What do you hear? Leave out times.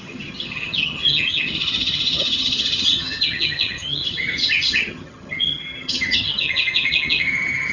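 A small songbird singing continuously: fast trills, chirps and held whistled notes, one phrase after another with only brief pauses.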